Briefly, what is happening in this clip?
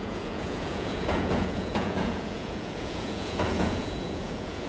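NYC subway train moving past close along the platform.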